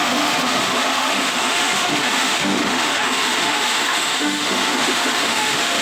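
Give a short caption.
Concrete block crusher running steadily, breaking up the blocks fed into it, with crushed aggregate pouring from its chute: a steady, dense noise.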